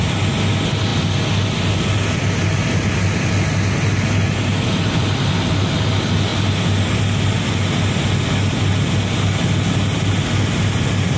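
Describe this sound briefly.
Helicopter in flight, heard from inside the cabin: the rotor and turbine engine make a loud, steady low drone with a fast even pulsing from the blades.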